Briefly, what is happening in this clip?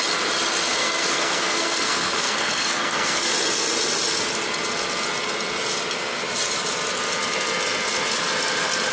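1954 Vactric R45 upright vacuum cleaner running steadily with a high motor whine over a dense rush of air, as it sucks up rice grains from a carpet.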